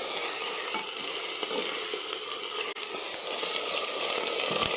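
Ginger-garlic paste, green chillies and browned onions sizzling in hot oil in a clay handi (earthenware pot), stirred with a spatula that scrapes lightly against the pot now and then.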